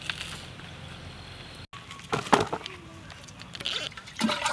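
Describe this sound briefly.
Water poured from a plastic cup over cut jackfruit pieces in a plastic basin, in several irregular splashing pours.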